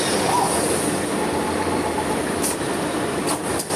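Steady factory machinery noise, with a few sharp clicks in the last second and a half.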